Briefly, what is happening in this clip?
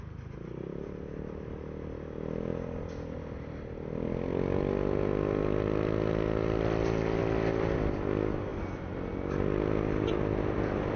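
Motor scooter engine running under way at speed, with road and wind noise.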